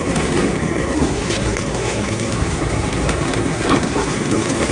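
Steady sizzle and crackle of a ribeye steak and soaked whiskey wood chips over a mesquite charcoal fire, with scattered small pops and a short louder burst about four seconds in.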